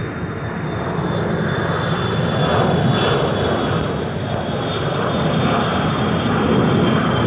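Jet engines of a low-flying airliner-type aircraft: a broad rumble with a steady high-pitched whine on top, growing louder over the seconds.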